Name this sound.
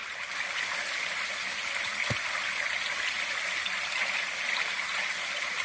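stream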